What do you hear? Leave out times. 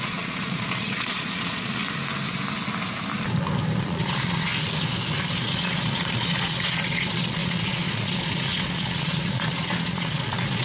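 Fish pieces rubbed with salt and turmeric sizzling as they fry in hot oil in a metal wok, with light scrapes of a spatula turning them.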